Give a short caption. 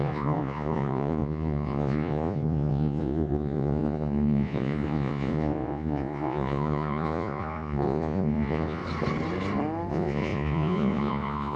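Naturally aspirated Mazda RX-7 FC3S's 13B rotary engine revving up and down again and again while the car drifts, its rear tyres squealing and skidding on the asphalt.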